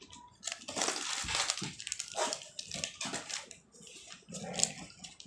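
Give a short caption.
Pencil writing on paper in a notebook: irregular scratchy strokes.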